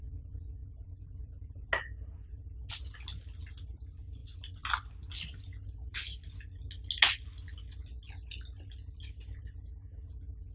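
Clear plastic wrapping crinkling and rustling in short bursts as wrapped TV accessories are handled, with a sharp click about one and a half seconds in and a louder snap about seven seconds in.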